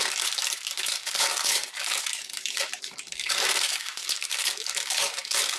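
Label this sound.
card pack wrapper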